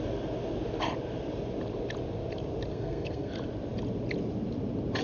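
Wind buffeting the microphone of a camera carried on a moving e-bike, a dense low rush with a few light clicks and rattles scattered through it. It cuts off suddenly at the end.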